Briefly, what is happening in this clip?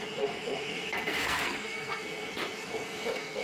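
Mobile egg-laying concrete block making machine (4-45 type) running, its electric vibration motor giving a steady hum and rattle. Sharp metal clanks and knocks come from the mould frame and levers as it is worked.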